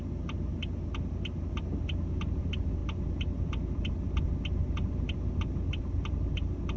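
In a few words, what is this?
turn signal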